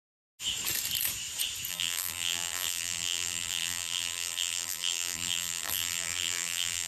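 Insects chirping: a cricket-like chirp repeating about three times a second over a steady high hiss. It starts abruptly after a moment of silence and is broken by two sharp clicks, about a second in and near six seconds.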